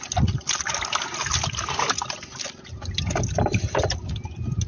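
Water splashing and sloshing around a small wooden outrigger boat, in irregular splashes with a few knocks. A low rumble joins about two and a half seconds in.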